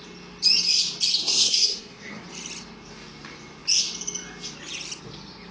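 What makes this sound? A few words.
budgie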